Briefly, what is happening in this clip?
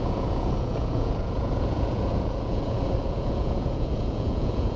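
2006 Suzuki DR650SE's single-cylinder four-stroke engine running steadily while the bike is ridden along the road.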